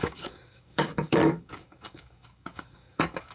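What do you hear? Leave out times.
Folding knife cutting and scraping at a small cardboard box, with the box handled and rustled on a wooden table.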